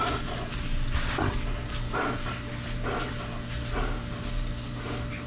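A dog whining in short, high-pitched whimpers, about six spread over a few seconds, some dropping slightly in pitch, over a steady low hum.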